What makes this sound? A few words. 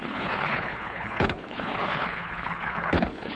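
rifle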